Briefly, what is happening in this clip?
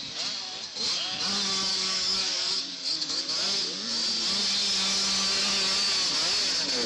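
Small 85cc two-stroke dirt bike engines revving hard in deep mud.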